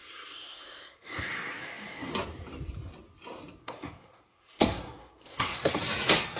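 Irregular rustling and clattering of hands working test leads and wiring inside a furnace cabinet, with sharp knocks about two and four and a half seconds in.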